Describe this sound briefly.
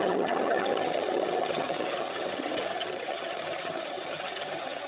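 Scuba diver's exhaled breath bubbling out of the regulator, heard underwater.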